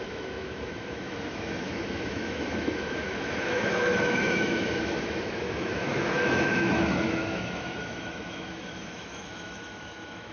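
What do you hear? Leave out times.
ČD InterPanter electric multiple unit accelerating along the platform.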